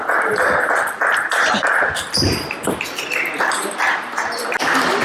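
Table tennis rally: the ball clicks sharply off rackets and table in quick alternation, about two to three hits a second, and the rally ends about halfway through. Background chatter fills the hall.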